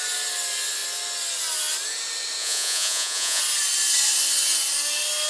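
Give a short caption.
DeWalt FlexVolt cordless circular saw ripping a board lengthwise. The motor whine sags in pitch several times as the blade loads up in the cut.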